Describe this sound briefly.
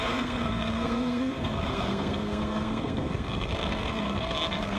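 Kawasaki ZZR1100 inline-four motorcycle engine in a Terrapin single-seater racing car, heard onboard at full throttle.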